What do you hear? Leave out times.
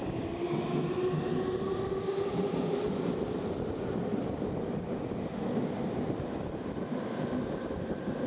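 Yokohama Minatomirai Railway Y500 series electric train pulling out of the station: its traction motors whine in several tones that rise in pitch as it accelerates, over the steady rumble of the cars running past.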